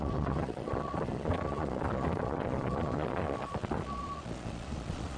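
Reversing alarm on a tracked lifeboat launch tractor, a single-pitched beep repeating about one and a half times a second, over heavy wind buffeting on the microphone. The beeping stops about four and a half seconds in, leaving wind and surf.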